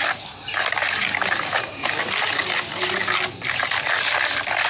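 Irregular rustling, crinkling and light clicks of ingredients and utensils being handled during food preparation. Behind them runs a steady, high-pitched drone of insects.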